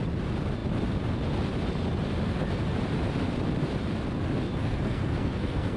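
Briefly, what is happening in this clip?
Steady rumble of road and wind noise from a car driving on a motorway, even and unbroken throughout.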